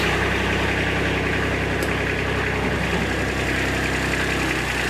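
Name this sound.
diesel engine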